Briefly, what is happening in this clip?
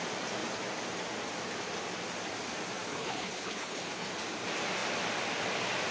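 Heavy rain pouring down as a dense, steady hiss.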